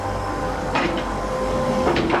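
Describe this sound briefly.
Salvaged forklift electric motor and hydraulic pump of a homemade mini skid steer whining steadily as the loader arms and bucket move, the pitch sagging for a moment each time the load changes.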